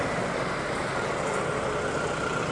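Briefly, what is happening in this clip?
Boeing 777-200's two jet engines running at low taxi thrust.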